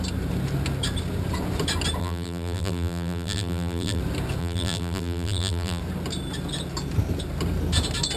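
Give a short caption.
Solid-axle-swapped Chevy S10 Blazer's engine running steadily, heard through its hood, while the truck works up a rough dirt trail.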